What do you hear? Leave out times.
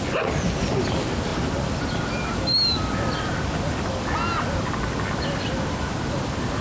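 Waterfowl on open water calling now and then over a steady faint background hiss.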